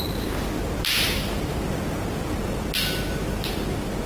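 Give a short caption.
Dried toi ting (Ruellia tuberosa) seed pods bursting open one by one in water, flinging their seeds: four sharp pops.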